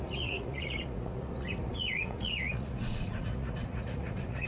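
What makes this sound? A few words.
bird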